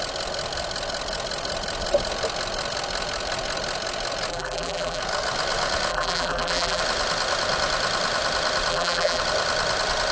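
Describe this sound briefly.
Ford Power Stroke V8 turbo diesel engine idling steadily with diesel knock, heard close up under the open hood.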